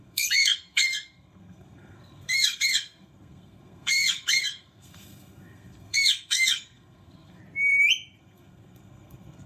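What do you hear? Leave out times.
Alexandrine parrot squawking.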